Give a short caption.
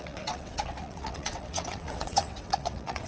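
Shod hooves of Household Cavalry troop horses clip-clopping at a walk on stone paving.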